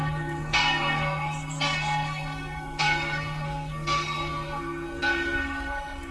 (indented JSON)
{
  "title": "Trsat, Gradina, Zvono",
  "date": "2008-05-12 19:00:00",
  "description": "Bell ringing @ Trsat (Rijeka, HR).",
  "latitude": "45.33",
  "longitude": "14.46",
  "altitude": "129",
  "timezone": "Europe/Zagreb"
}